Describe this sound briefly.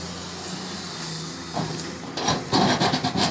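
Komatsu PC210-10 hydraulic excavator's diesel engine running steadily.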